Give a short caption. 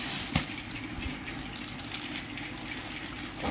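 Clear plastic polybags and a plastic sack rustling and crinkling as packed T-shirts are handled and shifted.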